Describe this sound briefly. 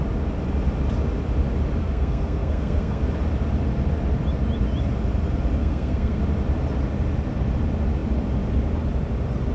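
Excavator diesel engines running in a steady low rumble.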